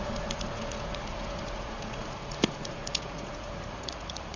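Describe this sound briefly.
Wood fire crackling.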